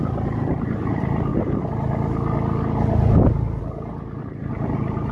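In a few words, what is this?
boat engine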